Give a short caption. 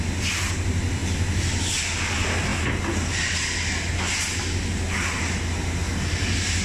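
Automatic plastic-bottle packaging machine running.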